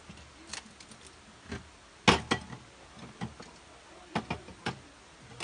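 Scattered light knocks and clicks, about half a dozen in all, irregularly spaced; the loudest comes about two seconds in.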